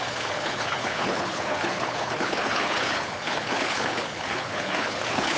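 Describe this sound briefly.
Komatsu hydraulic excavator's diesel engine running steadily while its bucket tears into a brick-and-wood house wall.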